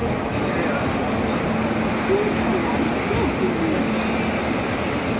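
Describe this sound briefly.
Express passenger train arriving, rolling along a station platform and heard close beside a coach: steady running rumble of the wheels and coach.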